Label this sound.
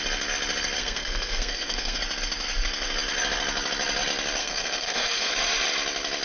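chainsaw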